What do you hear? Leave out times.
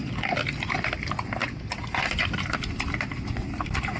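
A Malamute crunching and chewing a raw turkey wing, the raw bone cracking between its teeth in irregular crunches.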